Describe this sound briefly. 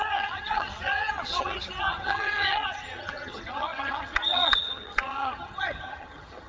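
Football players shouting and calling to each other across the pitch, several voices overlapping.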